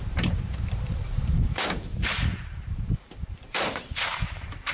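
Two shots from a scoped rifle, about two seconds apart, each followed by a short fading echo.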